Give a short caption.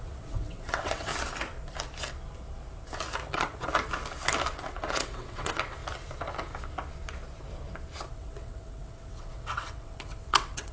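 Paper rustling and crinkling in irregular bursts, with light clicks and scrapes, as a paper bag in a small cardboard box is handled and a wooden stick worked in it.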